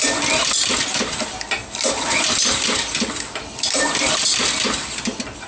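Honda push mower's OHV engine cranked by its recoil pull-cord starter three times, about every two seconds, spinning over without firing, with a fourth pull starting at the end. With spark and air confirmed, the owner takes the failure to start for a fuel problem.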